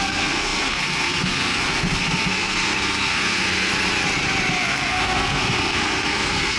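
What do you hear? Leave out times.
Rental go-kart engine revving up and down as it is driven, its pitch rising and falling repeatedly over a steady hiss.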